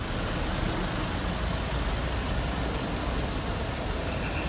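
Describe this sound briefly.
Road traffic at a congested intersection.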